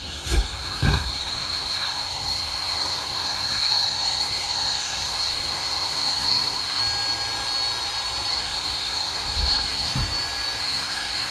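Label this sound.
hair clipper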